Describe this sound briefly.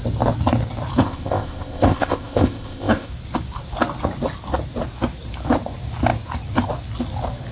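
A chorus of night insects trilling steadily at two high pitches.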